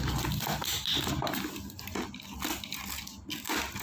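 Plastic parcel wrapping and packing tape crinkling and tearing as a cardboard box is opened by hand, in irregular crackles with sharp clicks. Near the end a utility knife blade cuts through the tape on the box.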